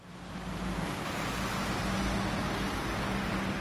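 Outdoor street ambience: steady road traffic noise, a continuous hiss with a low hum and rumble, fading in over the first second.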